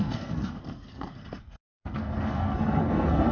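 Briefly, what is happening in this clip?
Pickup trucks driving over desert ground: engine and tyre noise mixed with a rough rumble.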